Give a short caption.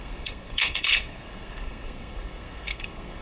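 Plastic poly mailer being handled.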